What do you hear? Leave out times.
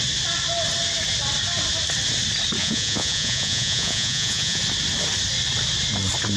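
Steady, high-pitched drone of insects, with a few faint clicks and taps scattered through it.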